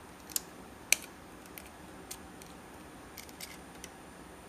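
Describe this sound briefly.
Irregular light metallic clicks and ticks of a steel pick tool against the timing chain links and drive sprocket of a BMW N54 engine as the chain is worked off the sprocket, a dozen or more.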